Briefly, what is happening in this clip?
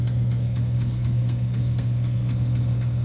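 Boom truck's diesel engine running steadily, heard from inside the crane cab.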